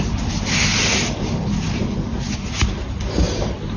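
Soft rustle of yarn being pulled through crocheted fabric while sewing with a needle, strongest about a second in, with two light clicks from handling later on.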